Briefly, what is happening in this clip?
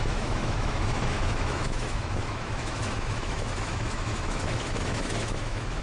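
Straight-piped International DT466 diesel of a Thomas school bus running with no muffler while driving, heard from the cab inside a road tunnel.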